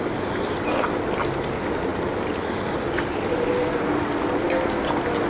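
Chicken gravy simmering in a steel kadai on a gas burner: a steady hiss with a few faint pops and clicks.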